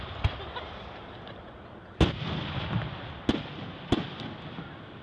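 Aerial firework shells bursting overhead: about five sharp bangs, the loudest about two seconds in, each followed by a trailing rumble.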